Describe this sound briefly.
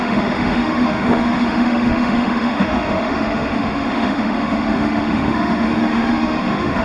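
Motorcycle engine idling.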